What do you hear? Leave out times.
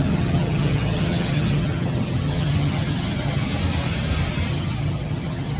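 Steady low rumble of vehicle engines.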